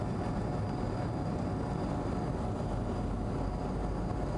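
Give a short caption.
Avro RJ85's Honeywell LF507 turbofan engines heard from inside the cabin beside the engine during the take-off roll.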